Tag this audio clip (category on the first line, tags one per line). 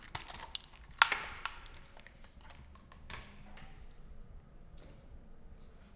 Sound effects > Objects / House appliances
basement
closing
door
doors
opening